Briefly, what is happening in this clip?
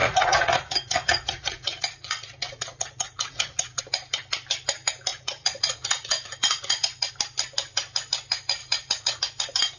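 An egg being beaten by hand in a bowl.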